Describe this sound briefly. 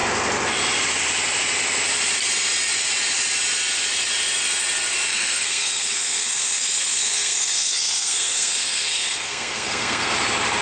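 Steady abrasive noise of a ceramic wall tile being shaped to fit.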